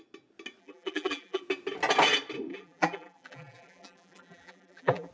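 A glass casserole lid and baking dishes clinking and knocking as they are handled on a cabinet shelf, with a sharper knock about three seconds in.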